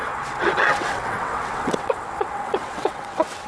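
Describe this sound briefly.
Crackling firework going off.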